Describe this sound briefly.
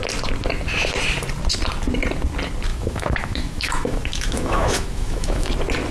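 Close-miked chewing and mouth sounds of someone eating soft cream sponge cake: a steady run of small wet clicks and smacks.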